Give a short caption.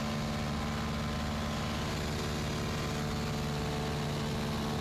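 Single-engine light aircraft's piston engine and propeller droning at a steady, even pitch in cruise, heard from inside the cabin.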